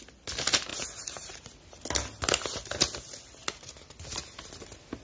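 Paper warranty card and folded leaflets rustling and crinkling in irregular crackles as they are handled and unfolded.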